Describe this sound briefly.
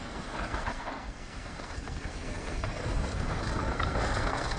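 Wind buffeting an action camera's microphone and a mountain bike's tyres rolling fast over dirt singletrack, with the rattle and chatter of the bike over the rough ground.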